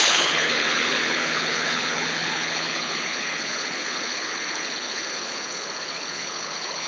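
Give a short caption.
Small waterfall rushing over rocks, a loud, even rush of water.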